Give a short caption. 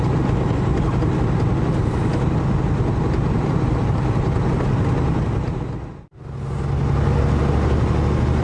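Semi-truck engine and road noise droning steadily inside the cab at highway speed.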